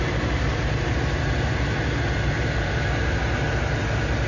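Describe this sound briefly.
Engine and propeller of a Texan Top Class light aircraft running steadily at cruise power, heard from inside the cockpit.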